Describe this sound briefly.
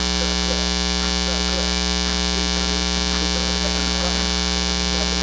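Steady 60 Hz mains hum with a buzzy ladder of harmonics. It is a ground-loop noise induced into the recording by the camera being powered from its AC adapter.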